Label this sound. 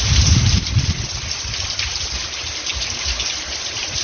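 rain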